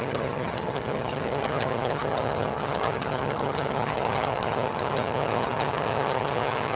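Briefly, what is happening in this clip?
Large-scale garden model train rolling past close by: a steady clatter of wheels on the track with rapid fine clicks, growing louder as the cars go by.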